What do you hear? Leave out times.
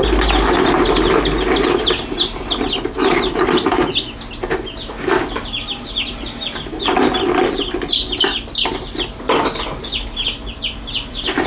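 Chicken chick peeping continuously in quick, short, high, falling cheeps.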